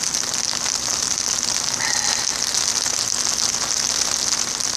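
Freezing rain pattering on ice-coated branches, wires and pavement: a steady, dense crackle of small ticks, with a faint steady low hum underneath.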